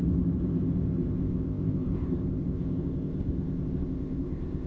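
Steady low rumble inside the cabin of a Boeing 737-800, from its CFM56-7B jet engines.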